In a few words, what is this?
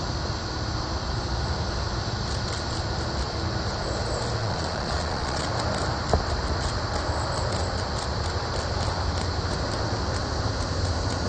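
insect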